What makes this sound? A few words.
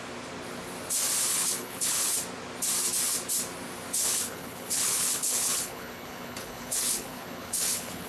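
spray gun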